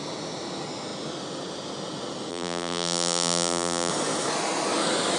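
Large gas heating torch burning with a steady hiss as it preheats a cast iron part before brazing; the hiss grows louder about two and a half seconds in.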